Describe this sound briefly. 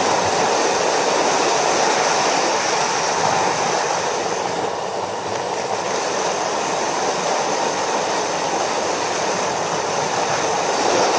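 Street luge's urethane wheels rolling over asphalt at around 80 to 90 km/h, a steady rolling noise mixed with rushing wind on the microphone.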